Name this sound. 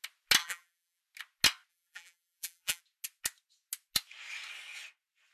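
magnetic balls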